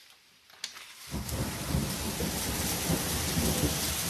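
Hailstorm: a few single hailstones tick, then about a second in a heavy burst of hail and rain starts pelting down all at once, a loud, dense rush with a deep rumbling low end that holds steady.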